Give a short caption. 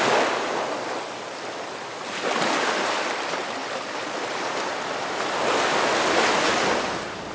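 Ocean surf: waves breaking and washing up the beach.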